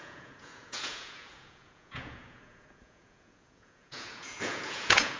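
Gas blowback airsoft gun (GHK PDW) firing sharp, snapping shots that echo through a large hall. There are two single shots, then a quick run of louder shots near the end.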